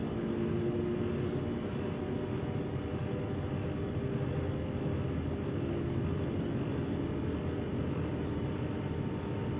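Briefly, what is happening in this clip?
Steady hum and whir of a stationary Z 20500 (Z 2N family) electric multiple unit, its on-board auxiliary equipment running while the train stands at rest.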